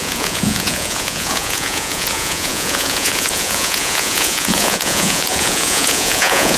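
Steady rain falling, with many separate drops ticking on hard surfaces.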